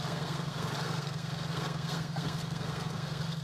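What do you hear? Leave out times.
Heavy wind-driven rain and gusting thunderstorm downdraft winds battering a car, a hiss that swells and eases with the gusts, over a steady low hum.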